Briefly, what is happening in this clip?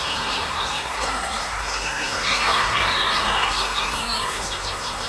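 Several songbirds singing and chirping over a steady outdoor background hiss.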